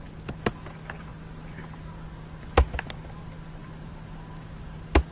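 Scattered keystrokes on a computer keyboard while code is typed, a few light taps and two louder clacks, over a steady low hum.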